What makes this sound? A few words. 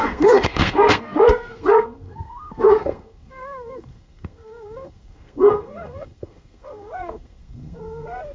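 puppy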